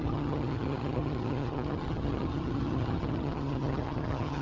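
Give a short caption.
Cummins X15 diesel in a Kenworth T800 dump truck, heard in the cab, accelerating up through the gears. The engine pitch and a high turbo whistle climb in each gear and drop at each upshift.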